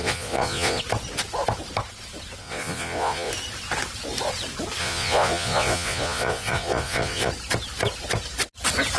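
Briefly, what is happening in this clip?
Cleaver chopping cauliflower leaves and stems on a wooden block.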